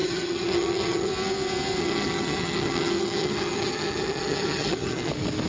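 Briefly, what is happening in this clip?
BMW S1000RR superbike's inline-four engine under race riding, recorded on board with wind noise. The engine note holds steady, sags.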